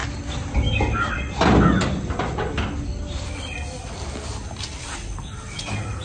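A metal door is pushed open with one sharp clank about one and a half seconds in, which rings on briefly. Birds chirp faintly.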